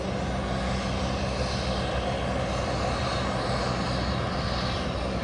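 Aircraft engine running, a loud, steady low drone.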